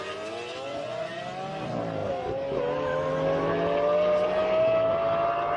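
Supercar engine at full throttle in a drag race, its pitch climbing steadily, with a brief dip for an upshift about two seconds in before it climbs again.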